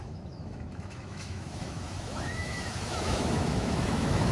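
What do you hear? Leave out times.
Cars wading through a flooded ford: water surging and splashing around the wheels and bodywork, with the engines running underneath.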